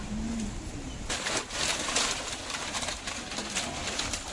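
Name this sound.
dry leaves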